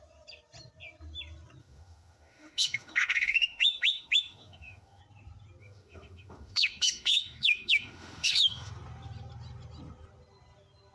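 Caged green leafbird (cucak ijo) singing. A few soft notes come first. About two and a half seconds in there is a loud run of quick, sharp, falling chirps, and a second run follows about six and a half seconds in.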